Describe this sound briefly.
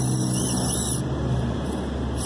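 An Axial SCX24 Deadbolt 1/24-scale micro crawler's small electric motor and worm-gear axles whining as it crawls over rocks, with clicks and scrapes from the tyres on stone.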